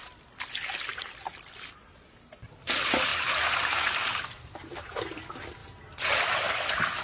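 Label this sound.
water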